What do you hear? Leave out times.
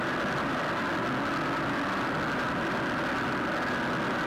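Amplified live band playing very loud, distorted noise at near full level, a steady dense wall of sound with no clear beat, clipping the recording.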